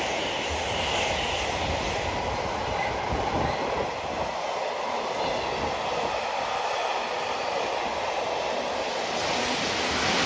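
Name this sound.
freight train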